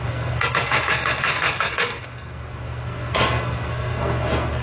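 A quick run of about ten light taps of a spatula against the rim of a metal pan, each with a short ring, lasting about a second and a half. A brief rushing noise follows about three seconds in, over a steady low hum.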